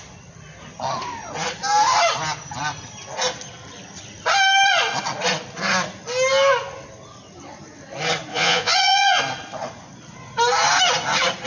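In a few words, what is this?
goose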